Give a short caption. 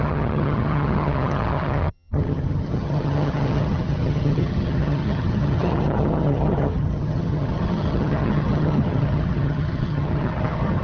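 Skatebolt Tornado electric longboard cruising on pavement: a steady rush of wheels rolling on asphalt mixed with wind on the microphone.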